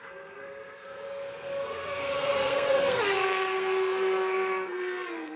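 A racing motorcycle at full throttle passes close by: its high engine howl climbs in pitch and grows louder, then drops sharply in pitch as it goes past about two and a half seconds in, with a short dip in pitch near the end.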